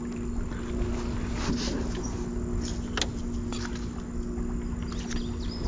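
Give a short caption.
Electric trolling motor humming steadily on a small jon boat, with a few sharp knocks against the boat.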